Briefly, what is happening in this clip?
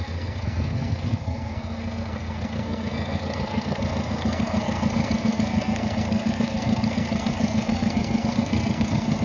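The twin-cam inline-four of a 1966 Alfa Romeo Duetto 1600 Spider idling steadily.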